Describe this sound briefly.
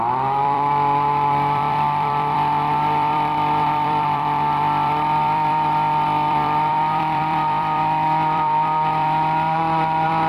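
Makita MEM2300U brush cutter's small two-stroke engine running steadily at high revs.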